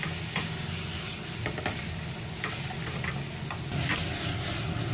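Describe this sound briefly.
Beef, garlic and vegetables sizzling in a stainless steel frying pan over a gas flame, with metal tongs clicking and scraping against the pan as they are stirred.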